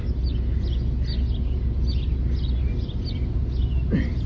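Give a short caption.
Small birds chirping in many short, high calls over a steady low outdoor rumble, with a handful of short sharp sounds.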